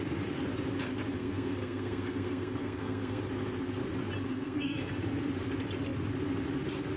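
Diesel engine of a Manitou TLB 844S backhoe loader running steadily while its backhoe arm digs, with a few faint clanks.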